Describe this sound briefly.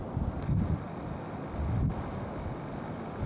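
Wind gusting on the microphone in swells.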